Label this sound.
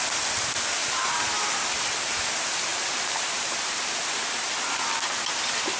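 food handling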